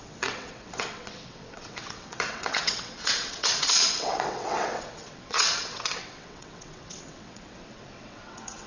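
5 mm neodymium magnet balls clicking and snapping against each other as they are handled and pulled into a chain. The clicks come irregularly, thickest in the middle, with a few scattered ones near the end.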